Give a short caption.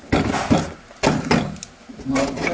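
Irregular light knocks and clatter of things handled on a table, a dozen or so separate hits spaced unevenly.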